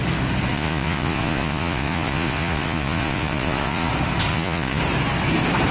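Automatic PPR pipe packing machine running: a steady low mechanical hum, with a sharp click about four and a half seconds in.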